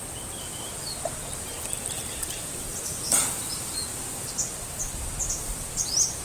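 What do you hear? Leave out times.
Outdoor rural ambience: small birds chirping over a steady high-pitched hum.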